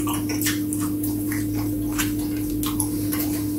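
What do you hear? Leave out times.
Close-up eating sounds: chewing and mouth noises, with a plastic fork clicking and scraping in polystyrene takeaway boxes, as irregular small clicks and taps over a steady low hum.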